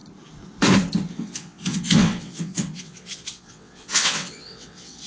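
Fine copper wire and small parts of an inverter microwave's circuit board being handled and pulled apart: scattered light clicks and ticks, with three short, louder rustles.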